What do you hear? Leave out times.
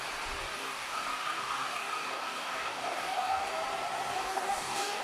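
Washington Metro train's electric motors whining over a steady rumble.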